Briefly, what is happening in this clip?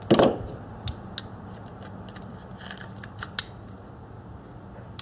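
Semi-automatic pistol being handled and loaded: a run of small mechanical clicks.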